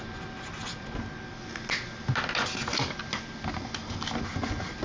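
Hands handling a cardboard mini-helmet box: one sharp click about two seconds in, then a quick run of softer clicks and rustles.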